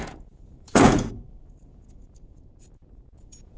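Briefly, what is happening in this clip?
Angle grinder with a cutoff wheel cutting through square steel tubing.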